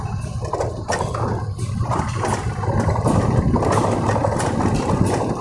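A motorcycle engine runs steadily at low speed on a rough dirt street, heard from the rider's seat, with scattered clicks and rattles.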